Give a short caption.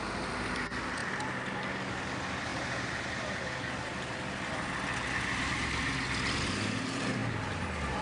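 Street traffic: vehicle engines running steadily.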